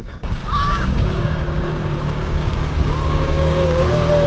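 A vehicle on the move: a steady engine drone under rushing wind and road noise. A higher whine comes in about three seconds in and rises slightly.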